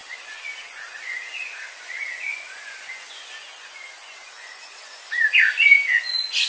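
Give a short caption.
Songbirds chirping and calling in scattered clusters, over a steady high hiss.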